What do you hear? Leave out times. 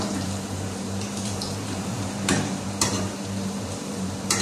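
Chicken nuggets deep-frying in hot oil in a kadai, a steady sizzle, with a few sharp clinks of a metal slotted spoon against the pan as the pieces are turned.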